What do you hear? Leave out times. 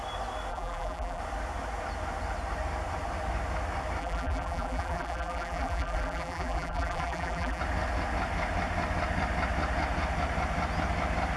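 A pair of ALCO WDM 3A diesel-electric locomotives (16-cylinder ALCO 251 engines) running under power as they approach, growing steadily louder.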